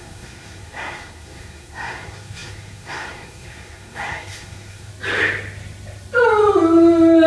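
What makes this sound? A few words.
breathing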